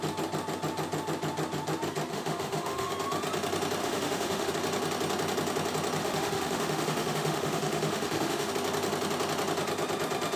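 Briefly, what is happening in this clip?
CNY E900 computerized embroidery machine stitching a design: rapid, steady needle strokes over the whine of its motor, which shifts in pitch a few times.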